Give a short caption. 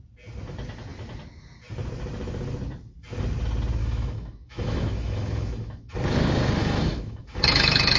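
Glas-Col Large Capacity Mixer platform shaker running in pulses.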